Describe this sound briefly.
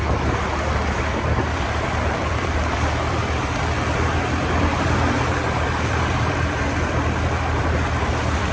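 Motor scooter riding along a road: steady low engine hum under wind and road noise.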